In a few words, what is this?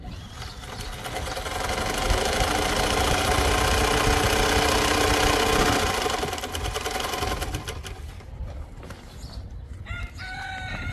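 sewing machine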